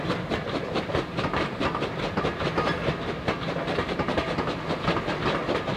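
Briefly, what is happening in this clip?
Steam locomotive working hard.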